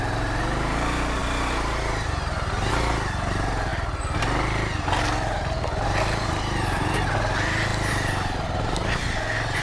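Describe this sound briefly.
Motorcycle engine running steadily while the bike is ridden along a narrow lane.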